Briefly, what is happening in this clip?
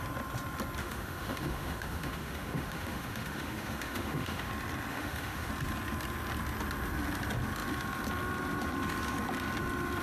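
Model railway locomotive running on the layout.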